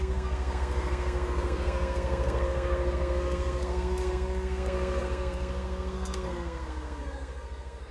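A machine's motor whirring steadily with a fast pulse and a steady hum. Near the end its tones slide down in pitch and it fades as it winds down.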